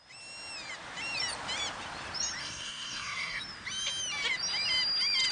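A flock of gulls calling over one another in many short, repeated cries, over a steady rushing background; the sound fades in at the start.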